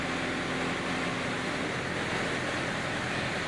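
Crawler DTH drilling rig's diesel power unit and hydraulics running steadily: a loud, even machine noise with a low hum, one tone of which drops out about two seconds in.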